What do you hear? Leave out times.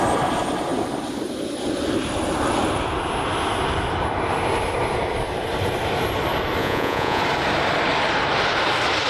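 The small model jet turbine of an RC car running at full throttle.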